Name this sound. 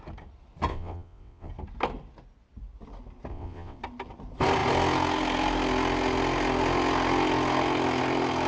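power tool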